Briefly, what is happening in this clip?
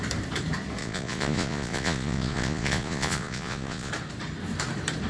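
Windmill's gearing running in the wind: a steady rumble with a dense, irregular clatter of wooden and iron gear teeth meshing.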